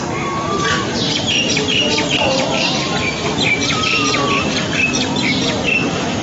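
Small birds chirping: many short, high chirps in quick series, with a couple of lower wavering whistles among them.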